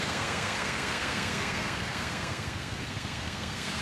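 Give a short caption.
Wind rumbling on the microphone.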